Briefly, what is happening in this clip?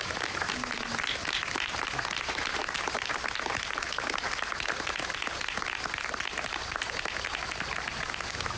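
A group of people clapping and applauding.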